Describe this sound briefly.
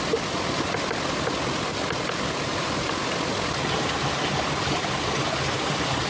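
Steady rush of a small waterfall trickling down a rock face into a shallow stream.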